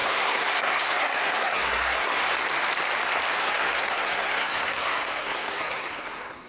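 Theatre audience applauding, a dense patter of many hands clapping that dies away near the end.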